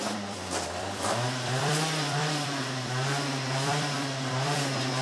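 An engine running in the background, its pitch slowly wavering up and down, with a few faint clicks.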